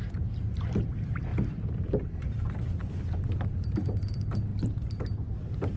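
Fishing kayak on calm water: scattered small clicks and knocks from handling the line and gear, over a steady low rumble of wind on the microphone.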